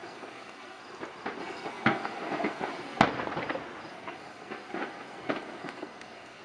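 Fireworks display: aerial shells bursting with irregular bangs and crackles, the loudest about two and a half seconds in.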